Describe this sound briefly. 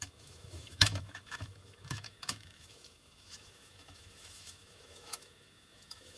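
Handling noise from taking apart an Acer laptop: scattered clicks, taps and light rattles of its plastic and metal parts as a cable connector is unplugged and the motherboard is lifted out of the case.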